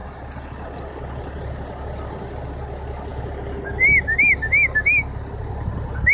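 Low, steady rumble of the idling tow truck's engine. From about three and a half seconds in, a quick run of short whistled notes, each rising and falling, about three a second, which starts again near the end.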